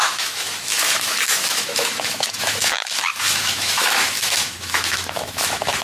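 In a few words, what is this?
bubble wrap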